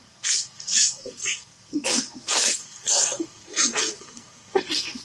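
A run of short, breathy monkey sounds, about a dozen in quick succession over a few seconds, the loudest near the middle.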